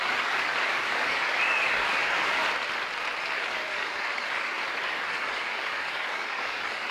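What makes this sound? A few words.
applause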